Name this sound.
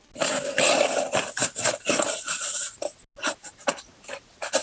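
scratching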